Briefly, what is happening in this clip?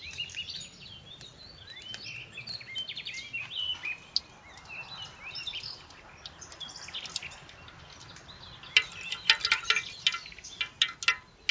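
Birds chirping faintly in the background.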